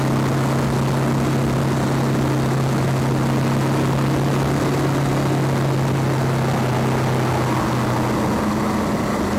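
Motorcycle engine running at a steady cruising speed, heard from a camera on the bike, under heavy wind noise on the microphone. It cuts off abruptly near the end.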